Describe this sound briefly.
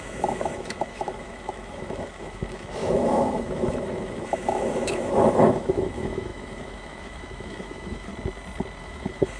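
Handling noise on a body camera inside a patrol car.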